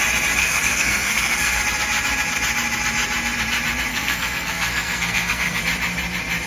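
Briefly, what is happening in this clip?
Model freight train running along the layout's track.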